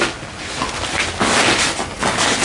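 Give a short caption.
Handling noise from a ripstop nylon stuff sack holding a folded aluminium-framed cot.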